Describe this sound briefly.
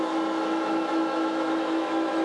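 Sound installation of PVC pipe and a yellow rubber tube pinched by servo arms, giving a buzzing, reedy drone with many overtones.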